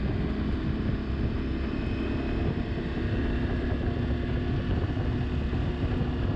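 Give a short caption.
KTM 790 Adventure R's parallel-twin engine running steadily while riding, with wind noise on the microphone.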